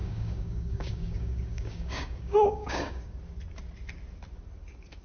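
A young woman crying quietly: shaky, breathy sobs with a short whimpering cry about two seconds in, over a low rumble that fades away.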